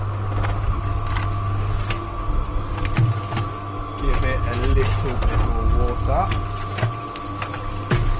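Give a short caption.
Electric cement mixer running steadily, its motor humming as the drum turns a sand-and-cement mortar mix, with a couple of sharp knocks. Voices and a laugh are heard under it.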